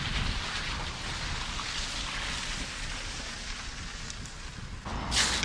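Wind buffeting the microphone: a steady rumbling hiss. About four and a half seconds in, crunching footsteps on icy, slushy snow start.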